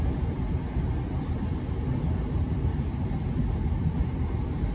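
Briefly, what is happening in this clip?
Freight train of VTG JNA open box wagons running past close by: a steady rumble of wagon wheels on the rails.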